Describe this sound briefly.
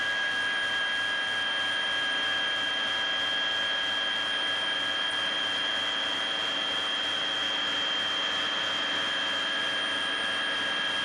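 Steady whine of an aircraft's turbine engines heard inside the cabin: high, unchanging tones over a constant rushing noise.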